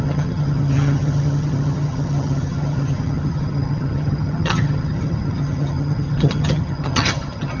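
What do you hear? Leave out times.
Metal clinks and scrapes as a clamp band is fitted by hand around a truck's air brake chamber over its new diaphragm.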